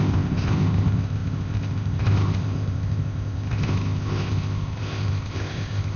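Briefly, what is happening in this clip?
Honda CG 125 single-cylinder four-stroke engine running steadily after a top overhaul with new piston rings and head work.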